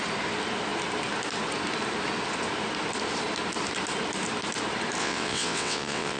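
Sheet of origami paper being folded and handled, giving scattered small crinkles and taps. Under them runs a steady, even background hum, like a fan or air conditioner.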